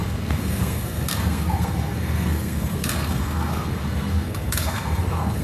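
A long-handled flat metal ladle stirring beef pieces through a huge pot of boiling broth, knocking sharply against the pot four times, about every second and a half, over a steady low rumble and hiss.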